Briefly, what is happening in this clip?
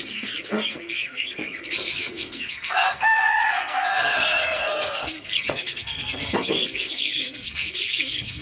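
A chorus of birds chirping densely, with lower cooing calls underneath.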